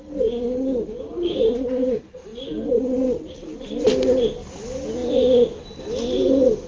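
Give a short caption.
Domestic pigeons cooing: a steady run of low, repeated coos.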